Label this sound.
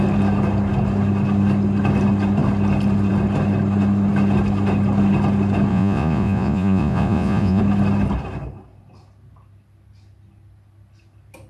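washing machine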